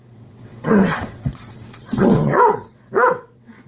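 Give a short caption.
Dog barking, about five short barks in quick succession.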